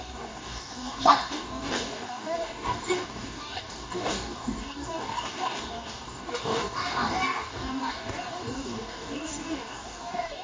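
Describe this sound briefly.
Children's voices and play noise in a large gymnastics gym, with scattered knocks and thumps.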